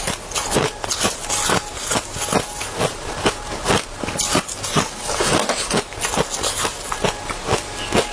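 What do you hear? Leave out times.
Hard crushed ice being chewed.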